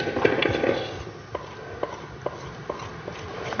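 A wooden spoon scraping thick, set lemon-egg cream around the inside of a saucepan for about a second. Then comes a series of sharp, separate knocks of the spoon against the pan.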